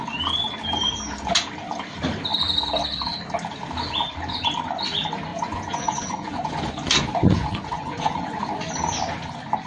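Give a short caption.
Female white-rumped shama calling to the male.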